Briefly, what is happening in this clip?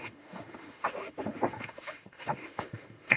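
Paper pages of a colouring book rustling and flapping as they are turned by hand, with soft brushing of fingers over the paper in a string of short, irregular rustles.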